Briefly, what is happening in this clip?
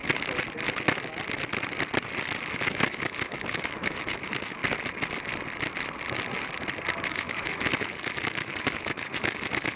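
Steady wind rush and rolling noise on a bicycle-mounted action camera riding at about 23 mph in a pack of track bikes on a concrete velodrome, with a fine crackling rattle throughout.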